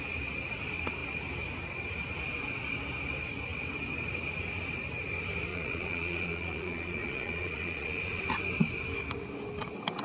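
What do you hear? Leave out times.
Steady outdoor chorus of night insects.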